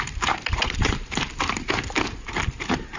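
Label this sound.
horse hooves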